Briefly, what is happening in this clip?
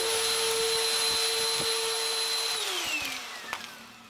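Bissell PowerForce upright vacuum cleaner running with a steady whine.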